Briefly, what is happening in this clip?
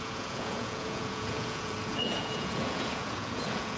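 Heavy diesel engine of an articulated dump truck running steadily while its raised body tips out a load of soil.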